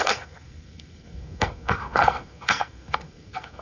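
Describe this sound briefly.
Hands handling a plastic wireless keyboard on a desk: scattered light clicks, taps and rustles as AAA batteries are fitted into its battery compartment.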